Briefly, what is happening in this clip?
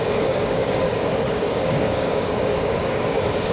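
Steady airport-apron machine hum with a faint whine, from ground equipment around a parked BAe 146-200 before its engines are started.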